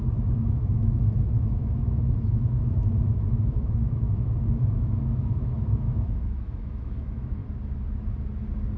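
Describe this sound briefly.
A car driving along a road.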